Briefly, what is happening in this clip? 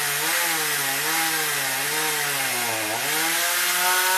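Two-stroke chainsaw running while cutting tree limbs, its engine pitch constantly rising and falling as it revs and bogs under load.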